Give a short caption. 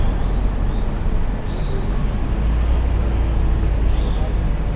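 Insects chirring in a steady pulsing drone, with short repeated chirps, over the low rumble of a vehicle driving along the road.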